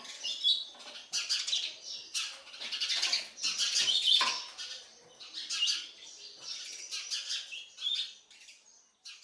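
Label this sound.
house sparrow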